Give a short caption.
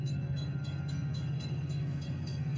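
Metra bilevel commuter coaches run steadily past at a grade crossing while the crossing bell rings in quick regular strokes.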